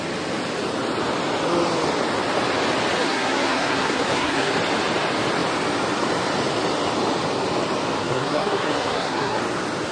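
A tall waterfall rushing steadily into a rocky pool below, its strong flow making a loud, even roar of water that swells a little about a second in.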